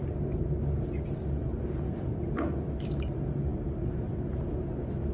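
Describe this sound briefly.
Small objects handled on a wooden tabletop.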